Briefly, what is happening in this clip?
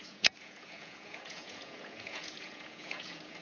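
Casting and retrieving with a baitcasting rod and reel.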